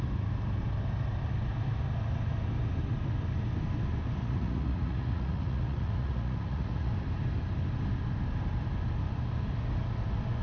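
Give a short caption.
Honda 400X motorcycle's parallel-twin engine running steadily under way, with a steady low rumble of wind and road noise.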